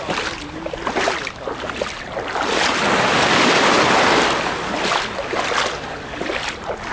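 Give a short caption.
Small Mediterranean waves breaking and washing up a sand-and-pebble shore.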